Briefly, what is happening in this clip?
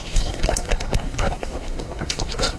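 Close-miked eating of spicy-sauced shrimp: biting, chewing and crunching.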